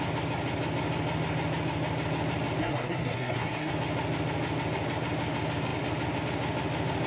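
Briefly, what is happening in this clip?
Backhoe's diesel engine idling steadily, heard from inside the cab.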